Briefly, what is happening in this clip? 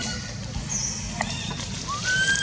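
Baby macaque crying: a series of short, high, arching cries, several in quick succession, as the hungry infant calls for milk. Dry leaves crackle and rustle under the monkeys.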